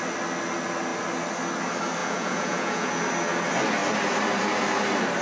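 Harrison VS450 CNC lathe running, its spindle turning a metal workpiece in the chuck: a steady machine whine and hum that grows a little louder about three and a half seconds in.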